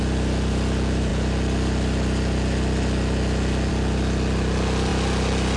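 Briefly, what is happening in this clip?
Huayee HY14C mini excavator's engine running steadily with the throttle raised.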